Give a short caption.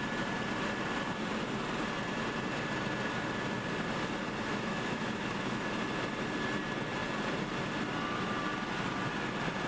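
Steady engine and rotor noise of a small helicopter heard from inside its cabin, with a thin steady high whine running through it.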